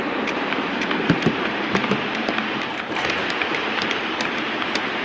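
H0 scale model freight wagons rolling past on model track: a steady rolling rattle with frequent sharp clicks from the metal wheels on the rails.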